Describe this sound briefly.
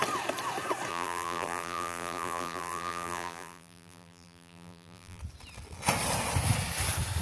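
Small DC gear motors whining as a cardboard toy tank drives over dirt, the pitch wavering up and down.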